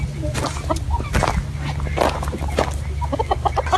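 Backyard chickens clucking quietly, breaking into a quick run of clucks near the end, over a few soft footsteps on straw-littered dirt.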